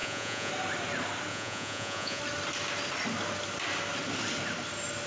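Data cable making machine running on a factory floor: a steady mechanical hum and hiss, with a few short clicks and hissing bursts in the second half.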